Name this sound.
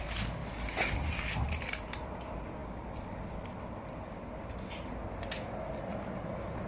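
footsteps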